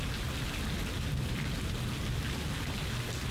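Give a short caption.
Heavy rain falling steadily on pavement and foliage.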